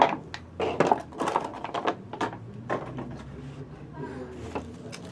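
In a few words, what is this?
plastic bag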